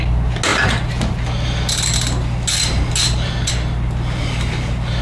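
Metal clicks of a 3/8-drive ratchet with a hex bit working a dirt bike's oil drain plug out: a sharp knock about half a second in, then scattered single clicks.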